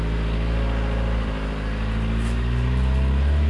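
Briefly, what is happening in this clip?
Off-road vehicle engine running steadily under load.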